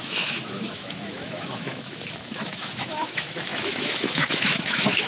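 Corgis at play with a short dog yip near the end, among scattered sharp rustling knocks that grow louder over the last second or so, from a jacket brushing close to the microphone.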